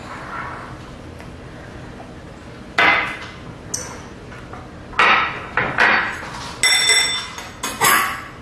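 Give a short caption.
Metal forks tapping and clinking against small glass tea glasses and glass bowls.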